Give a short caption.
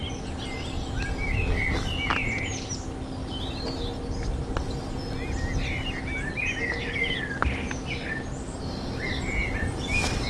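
Songbirds chirping and trilling.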